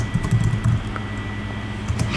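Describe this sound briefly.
Typing on a computer keyboard.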